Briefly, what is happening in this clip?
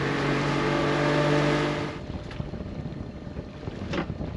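Boat's outboard motor running under way with wind and water noise.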